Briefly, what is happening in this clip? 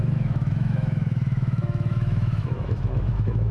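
Small commuter motorcycle engine running close by, a steady fast putter.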